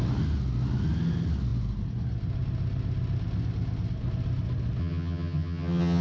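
Honda Gold Wing GL1000's flat-four engine running steadily, warm, just after a quick hot restart on its freshly serviced starter.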